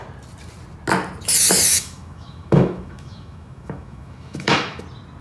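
Small blocks and a metal square handled and set down on a wooden workbench: three sharp knocks about a second and a half apart, with a short loud hiss about one and a half seconds in.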